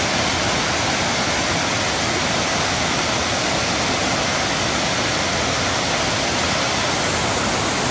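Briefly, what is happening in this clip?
Spring-fed waterfall, groundwater gushing out across a wide mossy rock face in many cascades and running over boulders below, rushing steadily.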